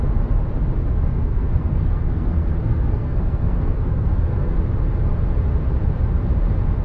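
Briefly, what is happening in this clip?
Steady in-cabin road and engine noise of a BMW 535i (F10) cruising on a motorway: a low, even rumble of tyres and wind with a faint steady hum from its turbocharged inline-six, no revving or gear changes.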